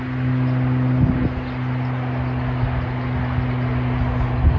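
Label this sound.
hum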